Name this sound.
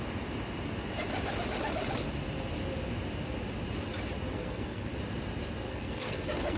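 pigeon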